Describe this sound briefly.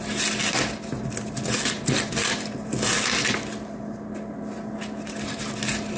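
Cockatoo tearing and shredding a cardboard box with its beak: irregular bouts of ripping and crackling, with short pauses between them.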